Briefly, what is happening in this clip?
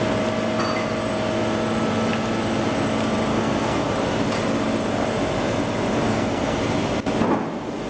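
Butyl rubber tape hot-melt coating machine running: a loud, steady mechanical hum from its motors and rollers, with a few short clicks and knocks.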